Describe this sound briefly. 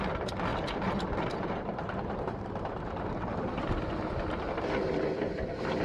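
Anchor chain paying out over a catamaran's bow roller as the anchor is let go: a continuous metallic rattle of chain links.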